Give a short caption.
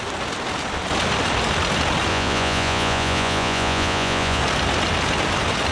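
Matchbox-making machinery running, a loud, dense, continuous clatter.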